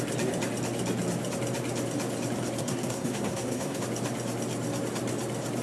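Wire whisk beating hollandaise sauce in a stainless steel bowl in rapid, steady scraping strokes, emulsifying clarified butter into the egg yolks.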